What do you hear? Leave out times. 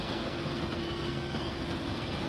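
Single-engine light aircraft's piston engine and propeller running steadily while taxiing, heard from inside the cockpit as a loud, unbroken drone.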